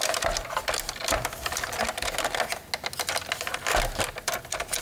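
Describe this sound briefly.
Dense, irregular plastic clicking and rattling from a plastic toy fire engine being handled, coming in bursts with brief pauses.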